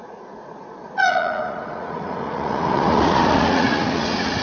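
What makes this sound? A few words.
train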